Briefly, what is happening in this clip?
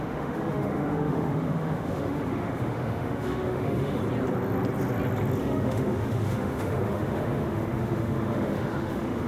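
City street ambience.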